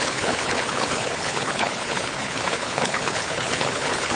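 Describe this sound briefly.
Hail mixed with rain pelting wet ceramic floor tiles: a dense, steady patter of many small strikes.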